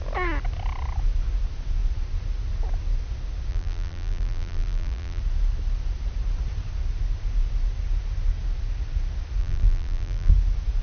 Marloes and St. Brides, UK - european storm petrel ...
Skokholm Island Bird Observatory ... storm petrel calls and purrings ... lots of space between the calls ... open lavalier mics clipped to sandwich box on bag ... calm evening ...